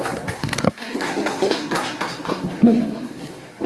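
Scattered taps and knocks, irregular and several a second, with a louder dull thud near the end.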